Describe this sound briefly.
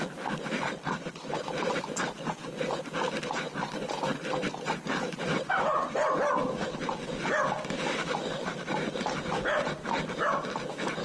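Horse's hooves clopping at a walk, a steady run of clicks.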